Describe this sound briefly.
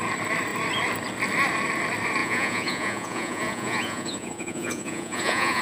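A steady chorus of wild animal calls.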